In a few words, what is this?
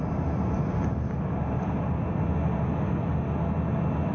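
vehicle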